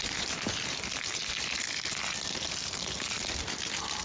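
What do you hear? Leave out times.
Garden hose spraying water: a steady hiss with a crackling patter.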